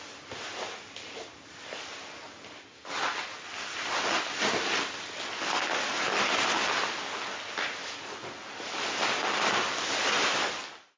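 Rustling of sleeping-bag fabric as a person climbs into an inner liner, a down sleeping bag and a bivvy bag. It is light at first and grows louder and busier from about two and a half seconds in as he slides down into the bag, then cuts off suddenly near the end.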